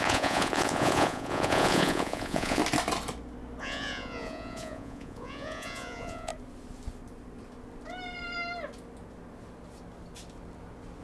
Goss - Grove, Boulder, CO, USA - Dinner Time